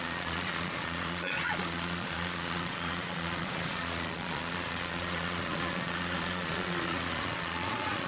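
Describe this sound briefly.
Off-road vehicle engine running steadily at a constant low speed.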